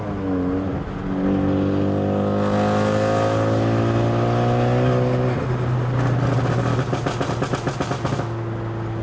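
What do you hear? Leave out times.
Big-turbo Ford Focus ST's four-cylinder turbo engine accelerating hard through three gears, heard from inside the cabin: the pitch climbs through each pull and drops at each upshift, with a faint turbo whistle rising over the pulls.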